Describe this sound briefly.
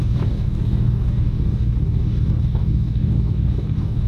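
Powerboat engines idling and running slowly at low speed, a steady low rumble with no revving.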